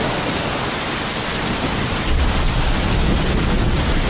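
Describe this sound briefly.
Thunderstorm sound: steady rain hiss with rolls of thunder swelling several times.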